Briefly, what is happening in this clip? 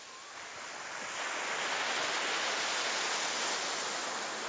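Sea surf breaking on a beach.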